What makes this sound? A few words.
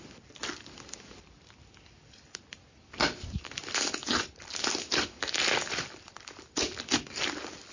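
slime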